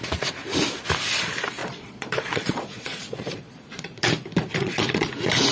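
Handling sounds: a sheet of paper rustling and sliding on a desk, with scattered sharp taps and clicks, the loudest about three and a half and five seconds in.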